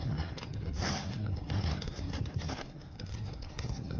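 Thin plastic polythene bag rustling and crinkling faintly in short irregular scrapes as a kitten paws and bites at it.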